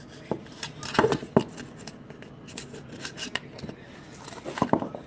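Small plastic toy pieces being handled on a tabletop: scattered sharp clicks and taps, the strongest in a cluster a little over a second in and another near five seconds.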